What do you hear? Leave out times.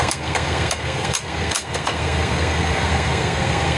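Steady mechanical hum with a low drone, as of machinery or ventilation running.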